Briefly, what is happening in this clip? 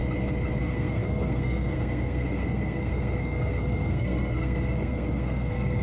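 Heavy truck cruising on a highway, heard from inside the cab: a steady engine drone and road noise, with a thin steady whine over it.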